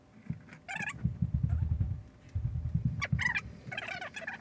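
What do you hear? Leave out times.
Soundtrack of a VHS tape playing through a TV's speakers, picked up across the room: uneven rumbling bursts with brief higher flares.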